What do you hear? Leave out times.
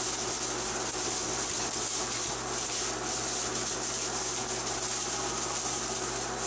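Puppies scuffling and playing in wood-shavings bedding, with scattered light clicks and rustles over a steady background hum.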